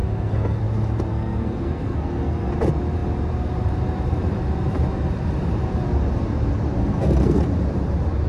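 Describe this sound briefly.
Steady engine and road noise inside a car cruising at speed on a wet road, with windscreen wipers sweeping across the glass.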